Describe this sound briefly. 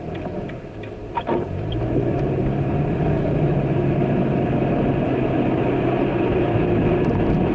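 A vehicle on the road.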